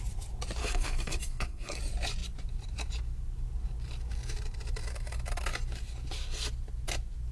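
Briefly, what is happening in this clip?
Scissors cutting paper in a run of separate snips, with paper rustling and being handled between the cuts.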